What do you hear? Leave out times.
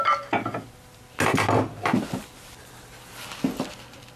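Tools and parts being moved and set down on a workbench to clear space: metal clinking and clatter.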